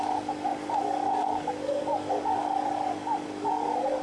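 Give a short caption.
A dove cooing over and over, a run of short coos at a fairly steady pitch, with a faint steady hum beneath.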